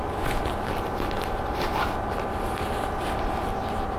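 Denim jeans being handled, with cloth rustling and a few light clicks, over a steady background hum.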